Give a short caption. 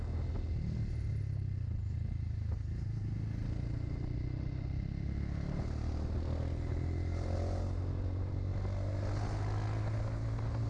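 Motorcycle engine running under way, its note rising and falling several times as the rider accelerates and changes gear.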